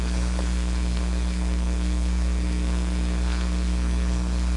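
Low, steady electrical mains hum with evenly spaced higher overtones, unchanging throughout.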